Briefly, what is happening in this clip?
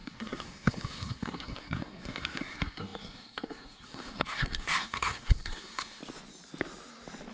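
Footsteps of a person walking on stone paving, a string of irregular scuffs and knocks close to the microphone.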